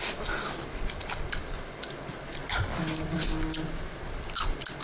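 Fried tempura flakes from a Nongshim Big Tempura Udon cup noodle being chewed: a run of short, irregular crunches. The flakes are still crisp after soaking in hot broth.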